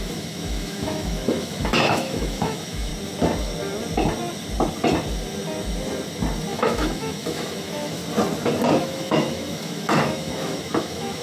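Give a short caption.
Wooden cooking stick knocking and scraping against the side of a metal pot as stiff ugali dough is stirred and pressed, in irregular knocks with a few louder ones.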